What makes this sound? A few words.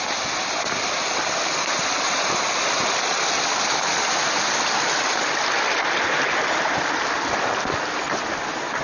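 stream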